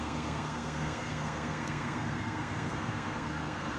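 Steady background hum and hiss from a running machine, such as a fan or ventilation, with a faint low drone and one faint tick about one and a half seconds in.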